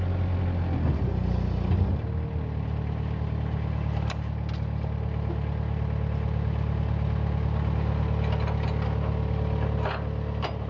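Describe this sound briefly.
Moffett truck-mounted forklift's engine running as it drives up to and is mounted onto the rear of a flatbed trailer.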